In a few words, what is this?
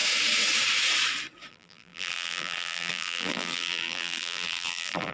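cardboard box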